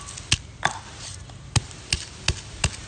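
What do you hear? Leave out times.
Wooden pestle pounding garlic cloves in a wooden mortar. A few scattered knocks come first.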